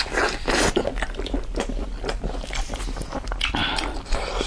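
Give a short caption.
Close-miked eating of braised bone-in meat that is full of tendon.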